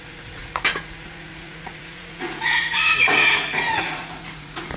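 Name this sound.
rooster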